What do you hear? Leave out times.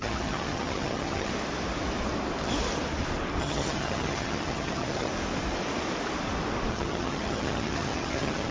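Fast river rapids rushing steadily, with low wind rumble on the microphone.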